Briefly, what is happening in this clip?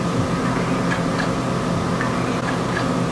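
Steady low electrical hum of room tone with faint light ticks scattered at uneven intervals.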